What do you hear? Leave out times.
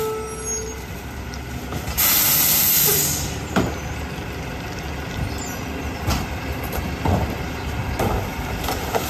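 Natural-gas McNeilus rear-loader garbage truck running steadily.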